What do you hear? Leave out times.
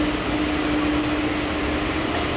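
Steady hum and hiss of ventilation and machinery in a train station concourse.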